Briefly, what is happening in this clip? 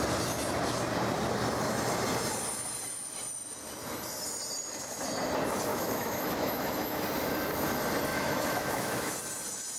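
Horn of a BNSF C44-9W locomotive leading a freight train.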